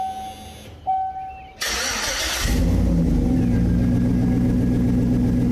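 Two short beeps, a brief rushing burst, then a car engine starting and running steadily and loudly.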